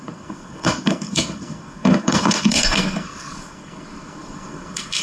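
Toy tongs clicking and clacking against play-food pieces as they are picked up and set down: a single click about half a second in, a quick run of clacks around one and a half to two and a half seconds in, and a couple more near the end.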